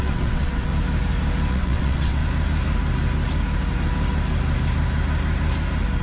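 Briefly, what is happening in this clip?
Peterbilt front-loader garbage truck's engine idling steadily while the truck stands still.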